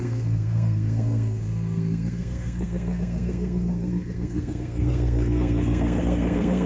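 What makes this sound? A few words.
motorcycle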